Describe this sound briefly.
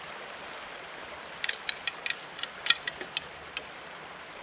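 Shallow, rocky stream flowing steadily.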